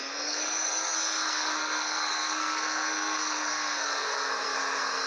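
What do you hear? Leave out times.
Bosch abrasive cut-off saw (chop saw) cutting steel with a steady high whine.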